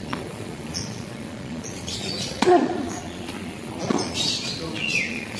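Tennis ball struck by rackets three times in a rally, about a second and a half apart, the first hit the loudest. Birds chirp in between, with a falling chirp near the end.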